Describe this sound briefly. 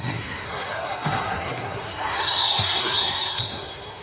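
Indoor volleyball rally in a gym: ball hits and players' and spectators' shouts and cheers.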